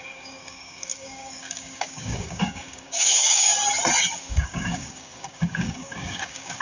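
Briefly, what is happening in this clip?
John Deere 1070G harvester bucking a large pine stem.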